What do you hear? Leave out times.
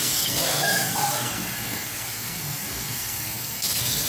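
Kitchen faucet running water into a cup, in two spells.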